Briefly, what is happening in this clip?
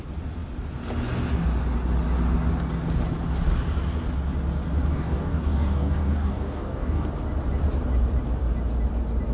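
Inside the cab of a 2008 Blue Bird All American school bus on the move: the rear-mounted CNG engine drones low under steady road noise, its note rising and falling as the bus drives up a freeway on-ramp. A few short clicks and rattles come through.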